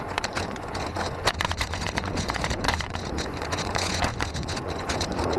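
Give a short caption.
Road bike ridden uphill, heard from its own handlebars: a steady rush of wind and tyre noise on asphalt, broken by frequent short clicks and rattles.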